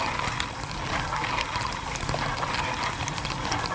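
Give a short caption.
Dishwasher wash cycle heard from inside the tub: water spraying and splashing steadily against the dishes and walls.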